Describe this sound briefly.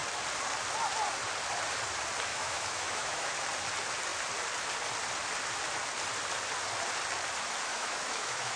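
Pond fountain jet splashing back onto the water, a steady rushing hiss of falling spray.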